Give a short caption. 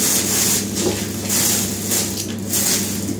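Thin plastic bag rustling and crinkling again and again as onions are picked from a box and dropped into it, over a steady low hum.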